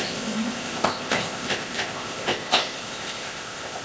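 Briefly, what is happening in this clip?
JR 415 series electric train pulling out, its wheels clacking over the rail joints over a steady motor hum. The sound fades as the train draws away.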